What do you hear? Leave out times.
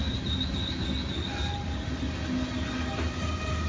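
Freight cars of a long mixed-freight (manifest) train rolling past at trackside, a steady low rumble of wheels on rail.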